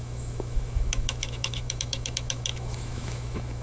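Black powder charge being poured from a powder measure into the muzzle of an 1842 Springfield musket: a quick run of about a dozen light metallic clicks about half a second in, lasting roughly a second and a half.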